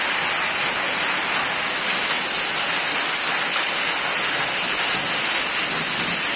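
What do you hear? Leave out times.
Heavy rain pouring steadily onto waterlogged ground, a dense, even hiss that holds at one level throughout.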